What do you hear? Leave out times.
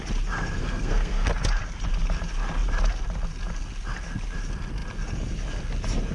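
Mountain bike ridden fast down dirt singletrack, heard from a camera on the rider: wind rushing over the microphone, tyres rolling on dirt and leaf litter, and the bike rattling over bumps.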